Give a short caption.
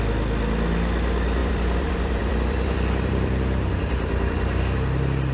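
2006 Peterbilt 379's diesel engine idling steadily.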